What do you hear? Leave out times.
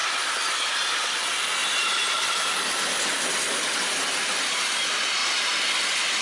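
Freight train hauled by a Class 186 Traxx electric locomotive passing close by, its wagons' wheels rumbling and clattering on the rails.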